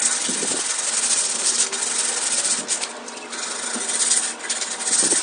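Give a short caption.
Hand-sanding a turned wooden desk leg with fine-grit sandpaper on a pad.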